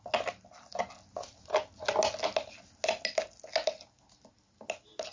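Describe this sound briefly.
Metal spoon stirring and scraping a thick paste of ground rice and hot water in a glass bowl: irregular clicks and scrapes.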